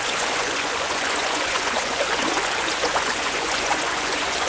Small river flowing into the Tevere river. Recorded in Città di Castello, Umbria, Italy. Hope you'll like it.
waterfall, flow, small, river, water, stream